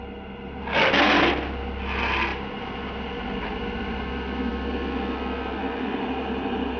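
Low, steady rumbling drone of a dark horror-style soundtrack, with two short hissing whooshes about a second and two seconds in, the first one louder.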